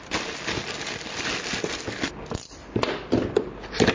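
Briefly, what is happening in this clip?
Clear plastic packaging bags crinkling and rustling as they are handled, with several sharp crackles.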